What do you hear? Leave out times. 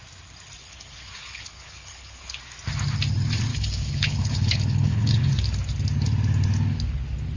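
Wild leafy greens being washed in water: faint splashing and dripping.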